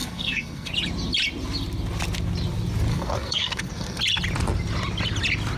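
A flock of budgerigars chattering: scattered short, high chirps, the loudest a little past the middle.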